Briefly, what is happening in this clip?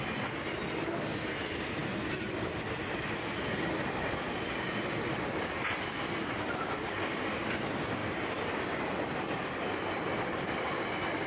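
Freight train's container wagons rolling steadily past.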